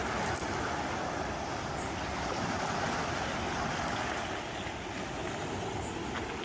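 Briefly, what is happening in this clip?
Small Black Sea waves washing in over a rocky, pebbly shore, swelling and ebbing in a steady surf.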